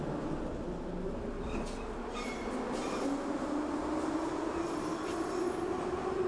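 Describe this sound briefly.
Metro train heard from inside the car.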